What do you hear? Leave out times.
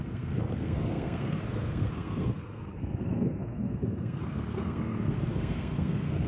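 Motorcycle riding along a street: its engine running under a steady low rumble of wind buffeting the microphone, with a faint whine that falls in pitch a couple of times.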